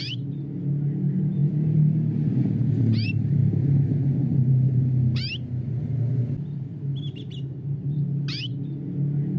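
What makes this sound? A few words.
canary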